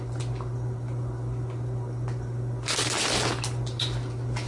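Handling of a clear plastic packaging bag: a few soft ticks, then a short crinkling rustle about three seconds in, over a steady low hum.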